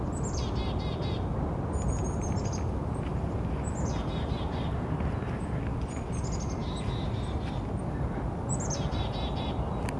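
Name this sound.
chickadee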